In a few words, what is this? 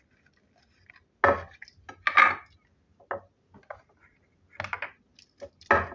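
toy train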